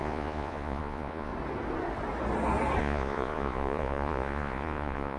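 City street ambience: a steady wash of road traffic, with a vehicle passing a little louder about halfway through.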